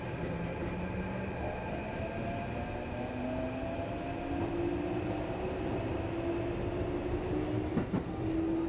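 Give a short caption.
Keikyu 1500 series train's Mitsubishi IGBT-VVVF inverter and traction motors whining as the train accelerates, heard inside the car, with several tones climbing steadily in pitch.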